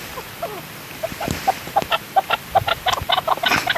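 Chukar partridge clucking faintly: a run of short, quick calls, several a second, beginning about a second in.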